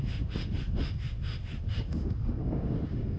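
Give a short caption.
A pump inflating an inflatable stand-up paddleboard through a hose in its valve.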